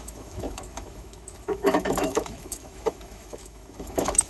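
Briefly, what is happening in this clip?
Irregular rattling, clinking and knocking inside an off-road vehicle's cab as it jolts over a rocky, rutted dirt trail, over a low rumble of engine and tyres.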